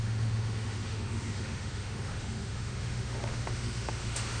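Pickup truck's engine running at a low, steady drone, heard from inside the cab while it drives slowly. A few faint clicks come about three seconds in, and a sharp tick near the end.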